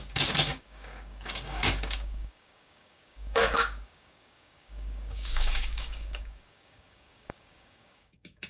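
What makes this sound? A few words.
typewriter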